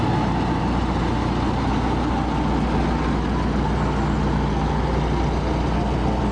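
Concrete mixer truck's diesel engine idling steadily: a low, even rumble with a thin steady whine above it.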